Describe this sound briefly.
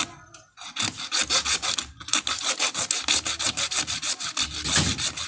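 A bare hacksaw blade, held in the hand without a frame, sawing back and forth through a small capacitor in fast, rasping strokes. It stops briefly a few times.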